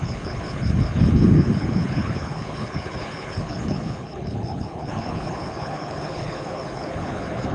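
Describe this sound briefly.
Jet engines of a Boeing 737-800 (CFM56-7B turbofans) running at low power as the airliner rolls along the runway after landing. Repeated gusts of wind buffet the microphone and are the loudest peaks.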